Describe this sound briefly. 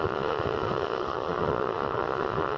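Rough sea surf breaking continuously on a sandy beach: a steady, unbroken rush of waves with a flickering low rumble underneath.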